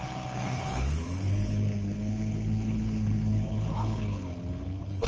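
Small outboard motor on an inflatable dinghy running under way, its pitch rising as it is given throttle about a second in and easing back near the end. A brief loud whoosh comes just before the sound cuts off.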